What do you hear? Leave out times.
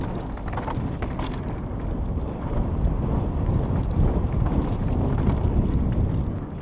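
Wind buffeting a helmet-mounted action camera's microphone as a mountain bike runs fast down a dry dirt trail, with a steady rumble of tyres on dirt. Several brief sharp clicks and knocks from the bike break through now and then.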